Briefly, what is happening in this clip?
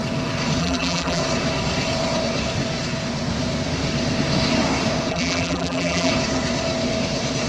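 Running noise of a diesel-hauled passenger train from inside a coach at an open window: a loud, steady rumble of wheels on rail with rushing air.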